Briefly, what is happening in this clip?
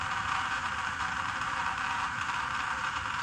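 Small DC gear motor driving a hobby conveyor belt, running steadily with an even mechanical rattle.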